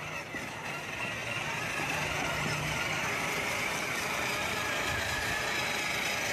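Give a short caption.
A child's battery-powered ride-on toy car driving over concrete.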